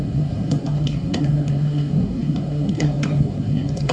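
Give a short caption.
Homemade water pump running with a faint steady hum, with scattered irregular sharp clicks.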